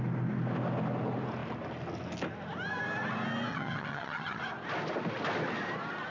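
Small saloon car driven fast over a rough dirt track. The engine runs steadily for the first couple of seconds, then gives way to rattling and bumping over the ground, with a knock and repeated high squeals.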